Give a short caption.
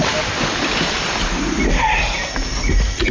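Scuffing and rustling on a dirt trail as a mountain bike is handled and set back up after a fall.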